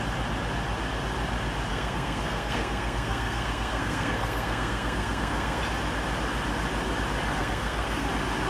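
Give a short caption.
Diesel engines of an East Midlands Railway Class 222 Meridian running as it pulls slowly into the platform.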